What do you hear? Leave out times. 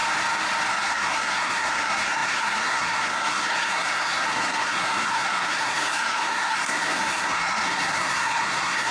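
LM1450C milling machine running: a steady mechanical hum of its motor and gearing, with several steady tones.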